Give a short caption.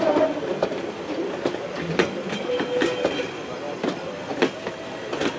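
Metre-gauge passenger coaches rolling slowly past, their wheels clicking over the rail joints.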